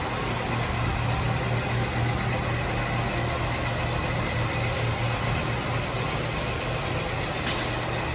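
Steady low mechanical hum with an even background hiss and no distinct events.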